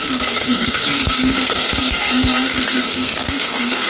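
Chopped onions and cumin seeds sizzling in hot oil in an aluminium pressure cooker, a steady hiss with frequent crackling pops.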